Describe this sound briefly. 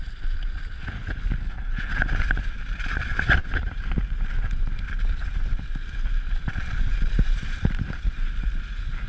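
Mountain bike descending fast over a rough gravel track: wind buffeting the camera microphone and tyres rumbling, with frequent short knocks and rattles as the bike hits bumps. A steady high buzz sits over it throughout.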